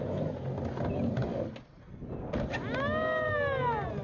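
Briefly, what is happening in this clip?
Skateboard wheels rolling and carving across a ramp with a steady rumble.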